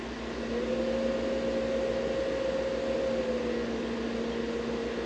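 Inverter's power switch clicks on, then about a second later a steady electrical hum sets in as the mini fridge's compressor tries and fails to start on the 500 W pure sine wave inverter. The hum dips slightly in pitch about two-thirds through. This stalled-start hum is the sign that the inverter cannot deliver the compressor's starting surge.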